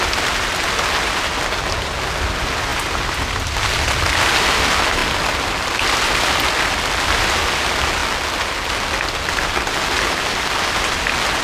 Chapel Fields, Helperthorpe, Malton, UK - inside poly tunnel ... outside thunderstorm ...
inside poly tunnel ... outside thunderstorm ... mics through pre-amp in SASS ... background noise ...